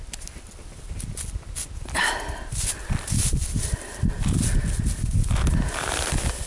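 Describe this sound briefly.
Irregular crunching and scraping in snow.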